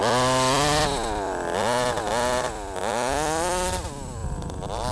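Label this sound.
RC car engine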